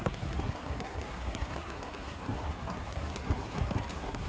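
Steady rain falling, with many separate raindrops ticking close by.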